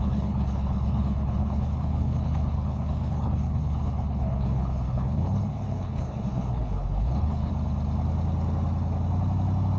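Engine of a lifted off-road rock crawler running at low revs as it crawls up a rocky ledge, with the revs easing off about halfway through and again near the end.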